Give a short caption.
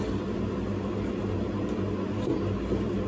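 Steady hum of a window air conditioner running.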